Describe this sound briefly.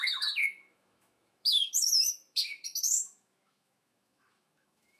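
Orange-headed thrush singing.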